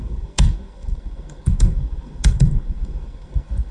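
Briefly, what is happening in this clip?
Typing on a computer keyboard: irregular keystrokes with short pauses, a few sharper clicks standing out.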